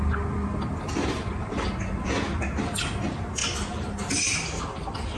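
Close-up eating sounds of instant noodles: chewing and slurping mouth noises with small clicks of forks, in short irregular bursts, the loudest about four seconds in.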